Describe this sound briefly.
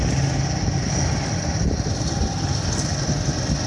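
Vehicle engine running steadily with road noise, heard from inside the passenger cabin: a constant low hum under a steady high hiss.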